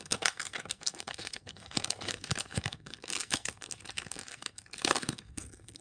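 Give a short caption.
Foil wrapper of a Pokémon trading card booster pack being torn open and crinkled in the hands.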